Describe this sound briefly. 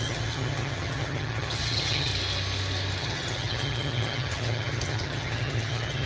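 Vegetable fritter batter deep-frying in a wok of hot oil: a steady sizzle that surges several times as further spoonfuls of batter are dropped in, over a steady low hum.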